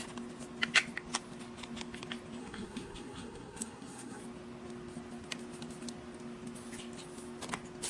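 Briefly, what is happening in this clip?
Unboxing handling noise: scattered light clicks and knocks of a plastic gimbal and its mini tripod being handled.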